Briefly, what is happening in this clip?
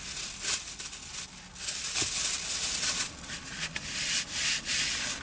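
Close-up eating noises inside a car.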